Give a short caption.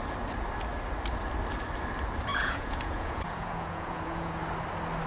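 A small shovel scraping and chopping at packed soil around the base of a wooden post, with a few sharp clicks over a low wind-like rumble.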